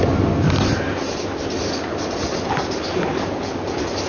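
Marker pen writing on a paper flipchart pad in short, faint scratching strokes, with a single click a little under a second in.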